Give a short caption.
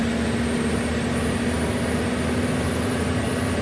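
Square-body pickup truck's engine heard from inside the cab while driving on the road.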